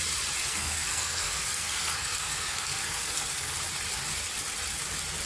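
Dosa batter sizzling on a hot tawa as it is spread out with a ladle: a steady hiss with a low hum underneath.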